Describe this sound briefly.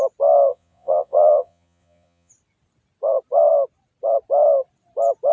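Spotted dove cooing: runs of low, paired coos repeated over and over, broken by a few short pauses.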